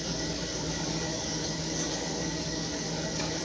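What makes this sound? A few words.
hum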